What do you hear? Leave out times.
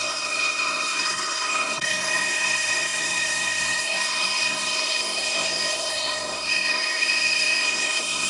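Table-mounted wood router spinning a bearing-guided trimming bit and cutting along the edge of a wooden panel: a steady high-pitched whine over a cutting hiss, its pitch dipping slightly now and then as the cut takes load.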